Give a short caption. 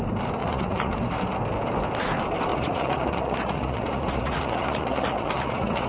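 Heavy tropical rain pouring down in a steady, dense hiss.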